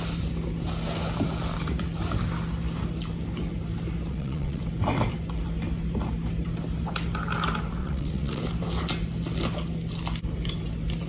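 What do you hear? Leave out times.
Close-miked chewing and biting of food, with soft wet mouth sounds and a few sharper clicks.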